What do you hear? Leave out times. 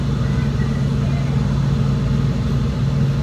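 Steady low mechanical hum, unchanging throughout.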